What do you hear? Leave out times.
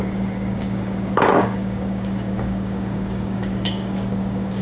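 Hand tools and parts being handled at a car's engine bay.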